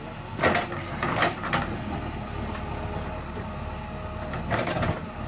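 JCB 3DX backhoe loader's diesel engine running steadily as the backhoe works, with sharp metallic knocks and clanks a few times, the loudest near the end.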